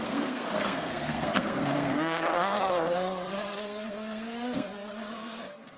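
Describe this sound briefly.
Ford Fiesta rally cars driven flat out in succession, engines revving up and dropping with each gear change, with some tyre scrubbing.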